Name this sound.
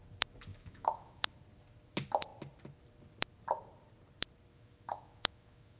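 clicks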